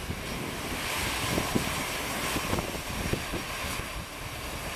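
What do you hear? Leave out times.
Airbus A320-200 jet engines running at low taxi power as the airliner taxis in slowly, a steady rush that swells and eases.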